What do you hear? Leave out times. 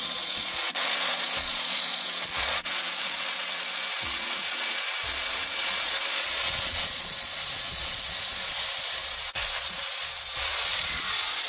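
A small hobby power tool runs with a harsh rasping cutting noise.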